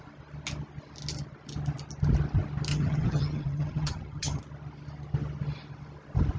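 Close-up eating sounds: crab shells being picked apart with short clicks and crackles, with chewing and lip smacking, over a steady low hum.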